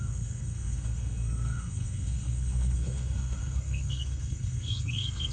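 Outdoor ambience of birds: one bird repeats a short rising-and-falling call every second or two, and other birds chirp briefly about three and a half to four and a half seconds in. Under them run a steady high pulsing hiss and a low rumble.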